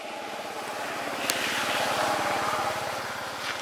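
A motor vehicle's engine passing by, swelling to a peak about halfway through and fading again. A sharp click sounds just under one and a half seconds in.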